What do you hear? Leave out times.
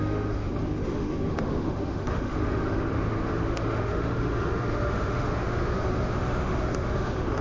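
Royal Enfield Continental GT 650's parallel-twin engine accelerating through the gears.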